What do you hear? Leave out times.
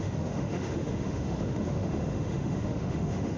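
Passenger train running at speed, heard from an open doorway: a loud, steady rumble of wheels on the rails mixed with the rush of air past the carriage.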